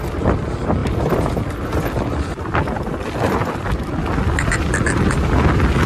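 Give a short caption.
Wind buffeting the microphone, with road and tyre noise, on a moving scooter.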